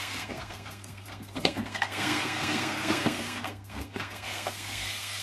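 Polystyrene foam packing and cardboard scraping and rustling as a packed soundbar is slid out of its box, loudest in the middle, with a couple of knocks.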